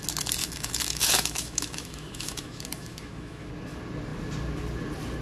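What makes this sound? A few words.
card pack wrapper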